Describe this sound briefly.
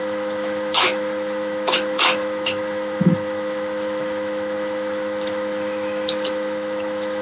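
Steady electrical mains hum, broken by short sharp crackles of sticky tape and cardboard being handled.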